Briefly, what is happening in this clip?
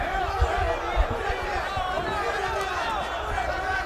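Arena crowd, many voices shouting and calling out over one another.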